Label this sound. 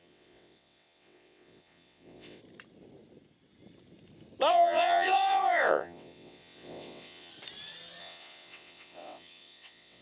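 RC airplane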